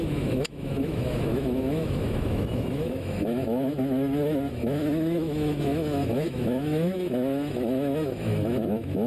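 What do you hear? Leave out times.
Enduro dirt bike engine revving up and down continually under hard riding.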